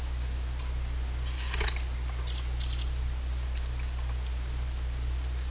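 Pileated woodpecker pecking at a perforated metal tube feeder: quick clusters of light clicking taps, thickest between about one and a half and three seconds in. A steady low hum runs under it.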